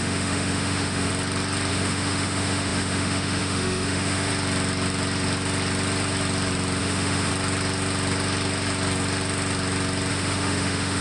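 Briggs & Stratton Classic single-cylinder lawnmower engine running steadily on its own after a cold start with three primes, without stalling. About eleven seconds in it is shut off, and its pitch falls as it winds down to a stop.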